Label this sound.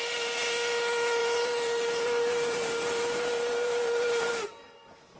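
steam whistle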